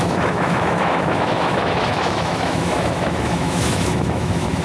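Fishing boat under way: a steady low engine hum with water rushing past the hull and wind buffeting the microphone.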